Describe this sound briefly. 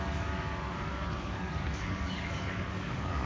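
A steady, low, engine-like mechanical drone, unchanging in level.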